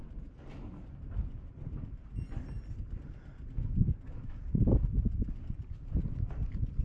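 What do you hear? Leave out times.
Bicycle rolling over a steel-grating footbridge deck, its tyres rattling and clicking on the metal mesh over a low, uneven rumble.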